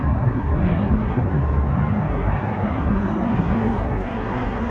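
Boat engine running steadily, a constant low drone with a held hum, under rumbling wind on the microphone.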